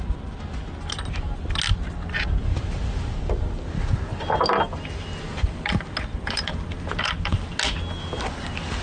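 Breech action of a Springfield Model 1873 trapdoor rifle being worked to reload: a series of sharp metallic clicks and clacks as the hinged breechblock is opened and shut, a cartridge is seated and the hammer is cocked. The loudest cluster comes about halfway through.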